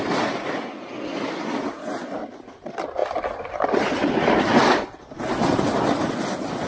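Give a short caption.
Edges scraping and sliding across hard, poorly groomed snow on a ski descent.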